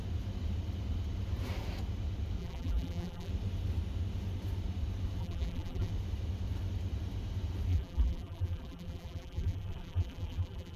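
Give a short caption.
Straight-piped International DT466E inline-six turbodiesel running steadily under way at cruising speed, a loud, deep exhaust drone heard from inside the bus cab.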